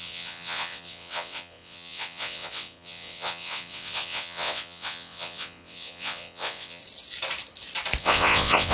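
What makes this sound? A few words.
water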